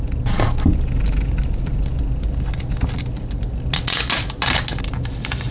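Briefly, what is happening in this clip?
Unboxing by hand: cardboard and plastic packaging rustling and crinkling in irregular bursts, with some tearing and scraping.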